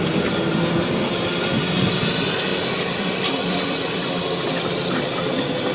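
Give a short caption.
A small vehicle engine running at a steady speed under a constant rush of tyre and wind noise while driving along a sandy dirt track.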